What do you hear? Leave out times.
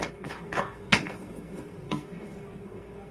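Plastic bottles being handled: the water bottle's cap comes off and the bottles are knocked down on the table, giving about half a dozen sharp clicks and knocks over a steady low hum.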